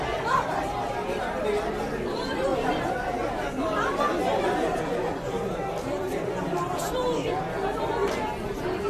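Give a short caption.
Crowd chatter: many people talking at once in overlapping conversations, a steady babble with no single voice standing out.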